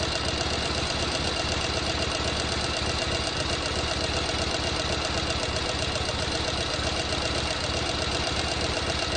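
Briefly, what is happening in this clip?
Sewing machine running continuously at a steady speed, a rapid, even mechanical chatter.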